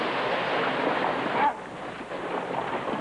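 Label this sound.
splashing water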